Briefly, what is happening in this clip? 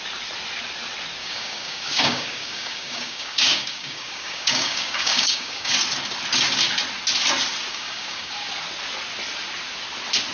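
Afghan hound's paws and claws knocking, tapping and scraping on a glass tabletop and a plastic cricket cage.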